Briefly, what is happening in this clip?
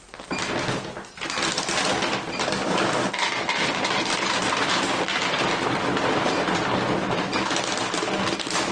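Dry dog kibble poured from a large bag into a dog bowl.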